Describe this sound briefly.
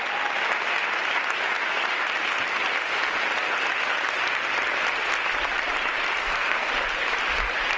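An audience applauding, a dense, even clapping that starts at once and holds steady.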